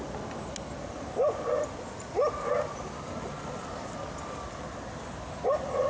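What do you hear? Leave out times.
Distant dogs barking in short bouts.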